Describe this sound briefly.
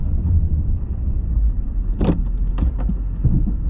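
GMC pickup truck engine running under load while plowing, its pitch drifting up and down with the throttle.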